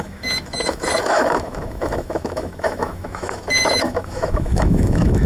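Brushless motor's speed controller sounding its short startup beeps through the motor once the flight battery is plugged in: a few high beeps about half a second in and another group about three and a half seconds in. Clicks and knocks from handling the battery plug and pressing the 3D-printed pod's hatch shut come between the beeps. A low rumble starts near the end.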